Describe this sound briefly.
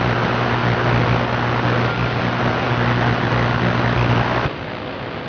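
CB radio receiving during skip (DX) conditions: loud static with a steady droning hum through the speaker.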